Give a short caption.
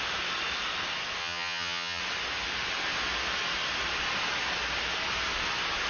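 Large arena crowd applauding in a steady, even wash of clapping.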